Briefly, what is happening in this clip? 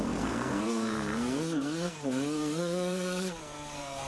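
Motocross bike engine heard from on board while riding a dirt track, its revs rising and falling through the gears.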